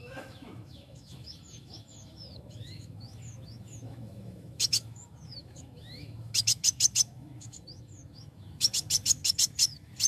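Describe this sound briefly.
Young male sunbird singing in fast bursts of high, chattering notes.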